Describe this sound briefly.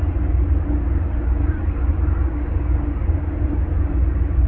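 Amtrak Southwest Chief standing at the platform, its diesel locomotives idling with a steady low rumble and drone.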